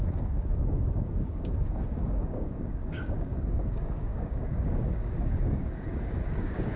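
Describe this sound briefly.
Wind buffeting a helmet-mounted camera's microphone on a moving e-bike: a steady, loud low rumble.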